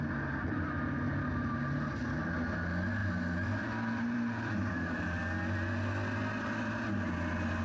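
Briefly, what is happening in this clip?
Tuned 1.4-litre turbo four-cylinder engine of a Renault 5 GT Turbo at racing speed, heard inside the stripped cabin as a steady engine drone whose pitch wavers.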